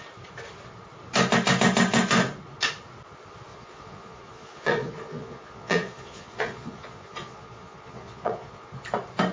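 Wooden spoon and a container knocking against a stainless steel saucepan as dried soup mix is tipped in and stirred. A quick run of about ten rapid taps comes about a second in, then scattered single knocks.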